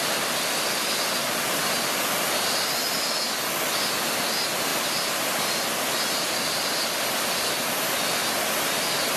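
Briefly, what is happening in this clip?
Nunobiki Falls waterfall: a steady, unbroken rush of falling water. A faint high-pitched pulsing chirp comes and goes over it.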